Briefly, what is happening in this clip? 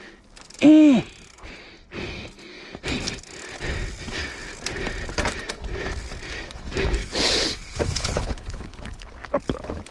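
Mountain bike riding down a dirt forest singletrack: tyres rolling over dirt and roots, with the chain, suspension and frame rattling and a stream of clicks and knocks from the bumps.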